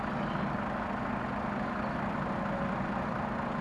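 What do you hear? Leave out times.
Steady hum of heavy vehicle engines: a city bus and a truck running at low speed.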